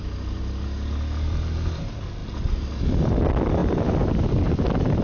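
Motorcycle engine running steadily under light throttle, its note rising slightly. About three seconds in, loud wind noise buffeting the microphone at road speed covers it.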